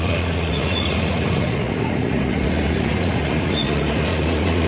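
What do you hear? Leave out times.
Komatsu crawler bulldozer's diesel engine running steadily under load, with faint clanking from its tracks.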